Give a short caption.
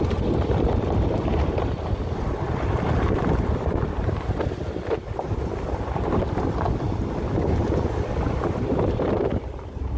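Honda CR-V rolling along a gravel road: steady tyre and road noise with wind buffeting the microphone.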